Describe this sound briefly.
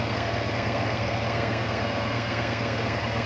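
Small plastic desk fan running steadily: an even rush of air from the blades over a constant low motor hum.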